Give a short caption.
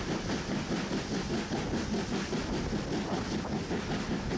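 BR Standard Class 4 2-6-4 tank engine 80002 hauling its train with a steady, rhythmic chuffing exhaust, together with the carriage wheels clattering over the rail joints.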